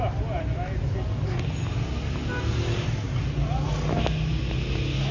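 Busy street ambience: a steady low rumble of traffic, with passers-by talking in snatches and a sharp click about four seconds in.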